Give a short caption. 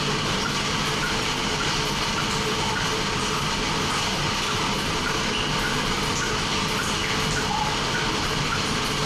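Steady rushing and bubbling of water.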